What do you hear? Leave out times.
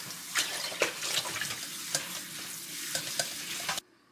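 A cabbage head being shredded on a plastic mandoline slicer: long runs of rapid rasping strokes.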